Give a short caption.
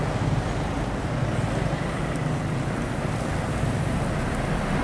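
Diesel coach engines labouring through a hill bend.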